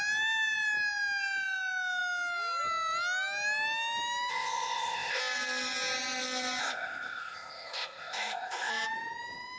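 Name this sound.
fire truck siren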